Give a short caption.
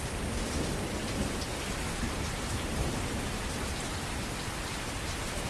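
Steady rain falling in a thunderstorm, with distant thunder rumbling low under it.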